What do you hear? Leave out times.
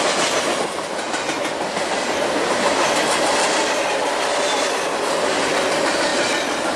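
Double-stack container freight train rolling past, its cars' steel wheels clicking over rail joints in a steady rumble, with occasional faint high wheel squeal.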